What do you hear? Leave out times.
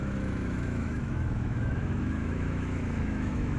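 Kawasaki KVF 750 Brute Force ATV's V-twin engine running as it is ridden, the revs rising and falling again and again with the throttle.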